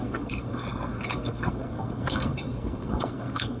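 A man chewing a small bite of cheese: faint, soft mouth sounds with scattered small clicks, a slightly louder one about two seconds in.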